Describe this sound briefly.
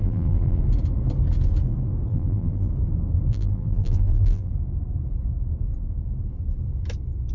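Inside a moving car: a steady low rumble of road and engine noise, with scattered light clicks and rattles.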